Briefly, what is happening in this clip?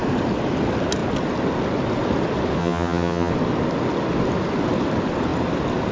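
A rocky mountain trout river flowing and rushing over rocks, a steady unbroken water noise.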